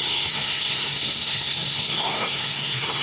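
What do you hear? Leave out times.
Water spraying from a hose onto a radiator core, a loud, steady hiss.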